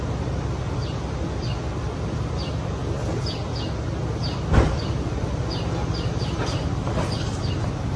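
A vehicle engine running with a steady low rumble, with small birds chirping in short repeated calls and a single sharp knock about five seconds in.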